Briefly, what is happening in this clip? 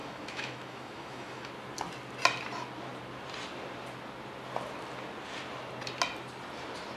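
A spoon clicking and tapping now and then against a metal biryani tin and plate as the rice is served out.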